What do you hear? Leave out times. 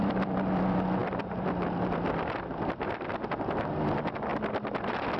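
Chevrolet S-10 pickup's 2.8-litre V6, heard from inside the cab while driving. The engine note climbs, drops and climbs again several times, as with a manual gearbox being worked through the gears.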